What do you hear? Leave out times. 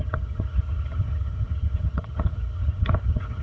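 Mountain bike clattering over rock, with sharp knocks and rattles from the bike as the tyres hit rocks and ledges, over a low wind rumble on the mounted camera's microphone.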